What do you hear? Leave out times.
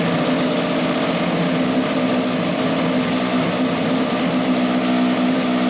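Raise3D N2 Plus 3D printer making a huge knocking noise.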